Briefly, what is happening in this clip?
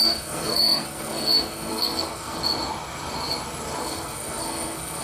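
Slitting saw on a Schaublin SV-51 milling machine starting its cut into a metal bar, fed by hand.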